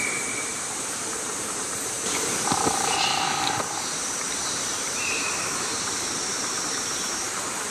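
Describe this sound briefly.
A steady insect chorus shrills through the forest.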